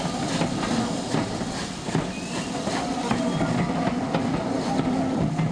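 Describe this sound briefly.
Steam-hauled passenger train running past close by, its carriage wheels clicking over the rail joints in an irregular stream of sharp knocks, with steam hissing.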